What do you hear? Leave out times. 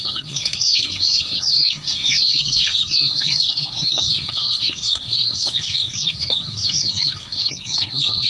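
A flock of young country-breed (naatu) chickens peeping and chirping nonstop, many short high calls overlapping.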